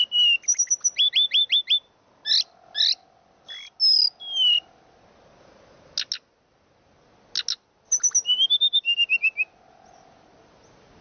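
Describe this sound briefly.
Brown-chested jungle flycatcher (SRDC) singing.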